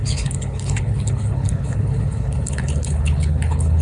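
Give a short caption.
A cat chewing and lapping shredded wet cat food in gravy from a plate, heard close as many small wet clicks, over a steady low hum.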